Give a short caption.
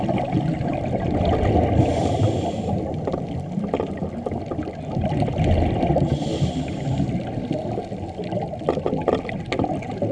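Scuba breathing heard underwater.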